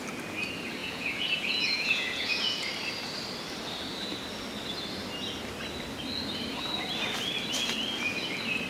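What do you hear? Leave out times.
Small birds twittering and chirping continuously, many quick high notes overlapping.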